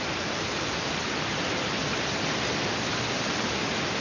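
Wind blowing across a phone's microphone: a steady, even hiss with no breaks.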